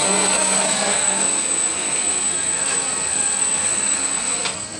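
Industrial meat dice cutter and its conveyor running: a steady mechanical hiss and hum with a thin high whine, easing off over the first couple of seconds. The whine stops near the end, leaving a few sharp clicks.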